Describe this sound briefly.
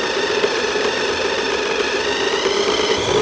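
Small electric motor and gearbox of a toy 1:12-scale RC Porsche Cayenne whining steadily at full throttle as its wheels spin in place in a burnout.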